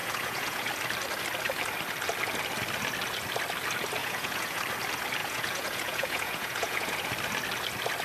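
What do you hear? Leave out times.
Waterfall pouring over rock into a pool: a steady rush of splashing water, mostly hiss with little low rumble.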